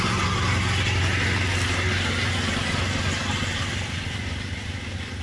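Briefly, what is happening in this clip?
A motor vehicle passing by.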